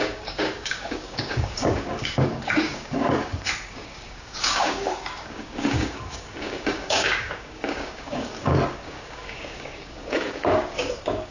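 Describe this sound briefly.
Yan Yan biscuit sticks being bitten and chewed: a string of irregular crunches and chewing sounds.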